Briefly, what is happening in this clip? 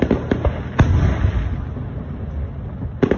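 Aerial fireworks shells bursting overhead.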